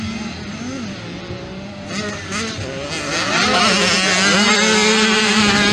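Engines of several small youth motocross bikes revving up and down as they race over the jumps, growing much louder about three seconds in as bikes come close.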